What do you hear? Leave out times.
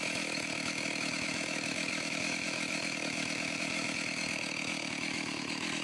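Stihl 038 Farm Boss two-stroke chainsaw idling steadily.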